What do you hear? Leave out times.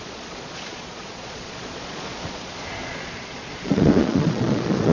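Film storm ambience.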